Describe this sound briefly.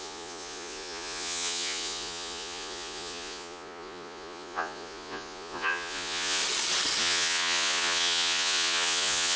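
Sliced tofu and scallions stir-frying in a sauce in a wok.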